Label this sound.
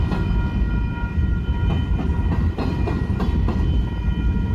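freight train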